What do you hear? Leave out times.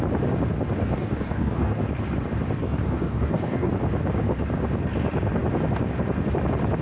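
Wind buffeting the microphone on the open deck of a moving boat: a steady, loud, low noise, with the boat's own running noise blended in underneath.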